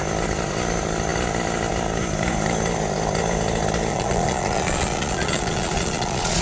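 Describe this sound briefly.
Chainsaw engine running.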